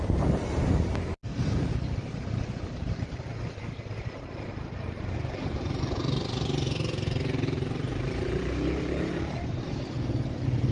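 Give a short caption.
Motorcycle engine running steadily while riding along a street, with road and wind noise.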